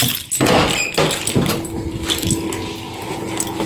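A door being unlocked and opened: several sharp metallic clacks from the lock and handle in the first second and a half, then a steady low hum.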